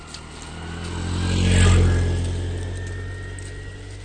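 A motorbike passing by: its engine drone grows louder to a peak a little under two seconds in, then fades away.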